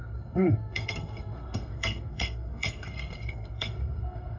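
Metal knife and fork clinking and scraping on a ceramic plate while cutting into an onion bhaji, about seven sharp clinks over three seconds. A brief falling vocal sound comes from the eater about half a second in.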